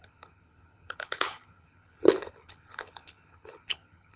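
Soft white slate stone being bitten and chewed: a run of crisp crunches, the loudest about two seconds in, with smaller ones after it.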